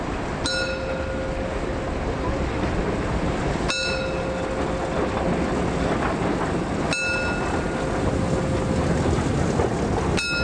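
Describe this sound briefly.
DR class 52 2-10-0 steam locomotive 52 8154 pulling a passenger train past, a loud steady noise of the running engine and train.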